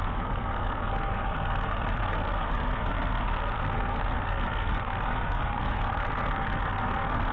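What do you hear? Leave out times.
A 1974 Massey Ferguson 148's 2.5-litre three-cylinder diesel engine idling steadily, heard up close.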